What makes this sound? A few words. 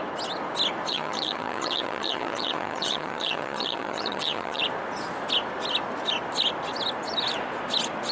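bird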